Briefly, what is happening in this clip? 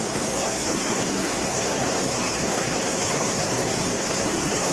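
River water tumbling over and between boulders in small cascades: a steady, even rushing and splashing.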